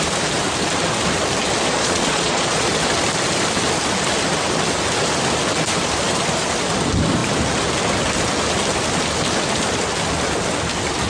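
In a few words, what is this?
rain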